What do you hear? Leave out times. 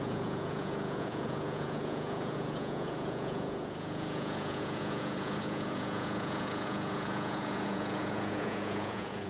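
Walk-behind gasoline lawn mower's small engine running steadily at full throttle while mowing grass.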